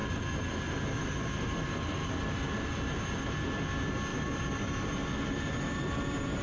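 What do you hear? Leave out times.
Bell UH-1 Huey helicopter's Lycoming T53 turbine engine running just after start-up, heard loud from inside the cockpit: a steady turbine whine over a dense rumble.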